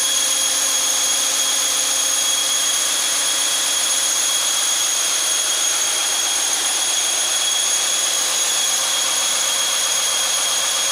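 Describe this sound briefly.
V-46-4 V12 tank diesel engine running steadily on a test stand after a light load, with a high steady whine over the engine noise.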